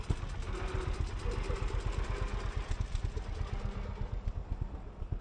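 Veteran car's engine chugging with a fast, even beat as the car drives past, its sound fading near the end.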